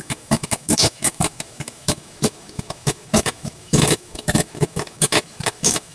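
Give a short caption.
Cat lapping water from a bathtub faucet spout.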